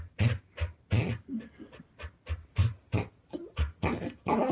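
A dog panting in quick, even breaths, about three a second, with a louder stretch near the end.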